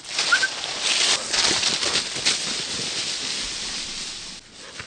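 Dry leaf litter rustling and crackling as it is walked through, with a short high chirp about half a second in. The rustling stops shortly before the end.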